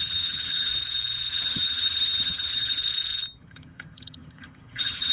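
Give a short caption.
Fishing reel being cranked to retrieve a lure.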